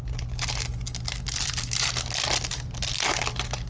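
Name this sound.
card pack wrapper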